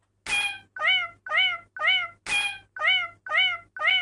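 BandLab's 'Cat' metronome sound playing at 120 beats per minute: short meows about two a second, beginning half a second in. Every fourth beat, marking the start of each 4/4 bar, is a different, sharper sound.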